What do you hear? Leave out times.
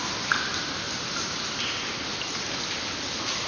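Water dripping in a cave: irregular drops plink into water, some with a short pitched ring, over a steady hiss.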